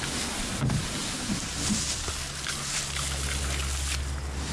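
Plastic kayak dragged through tall grass, rustling and scraping, with a thump about a second in and a few lighter knocks after it. A steady low hum sets in about halfway through.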